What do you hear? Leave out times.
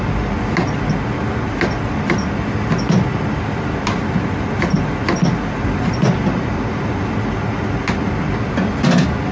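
Kitchen knife cutting eggplant into pieces on a plastic cutting board.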